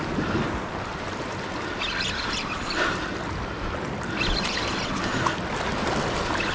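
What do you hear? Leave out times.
Ocean waves washing over a rocky reef edge, with wind buffeting the microphone.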